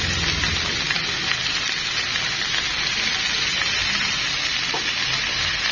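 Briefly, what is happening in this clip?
Chicken and fish sizzling steadily in a hot ridged grill pan.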